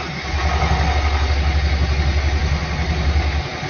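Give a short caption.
Woodstar SD16 scroll saw running steadily, its blade cutting through a wooden board.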